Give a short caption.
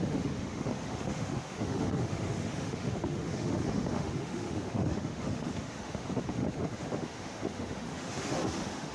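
Small sea waves breaking and washing up over a shallow sand-and-pebble shore, with a steady wash and a crackle of spray. Wind buffets the microphone throughout.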